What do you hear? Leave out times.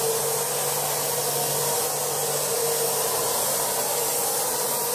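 A flocking machine blowing spray-on insulation out through a hand-held spray gun: a steady hiss of air with a constant hum under it.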